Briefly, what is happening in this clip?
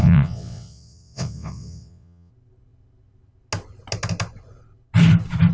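Computer keyboard and mouse clicking in short irregular clusters.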